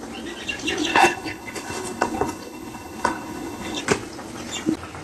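Wet mustard and green chilli paste being pressed by hand through a plastic strainer: quiet handling sounds with a few scattered taps and knocks of plastic, the loudest about a second in.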